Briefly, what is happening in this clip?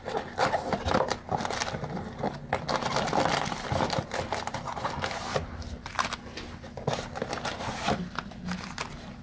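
Plastic shrink-wrap being torn and crinkled off a trading-card box and the cardboard box flaps being pried open.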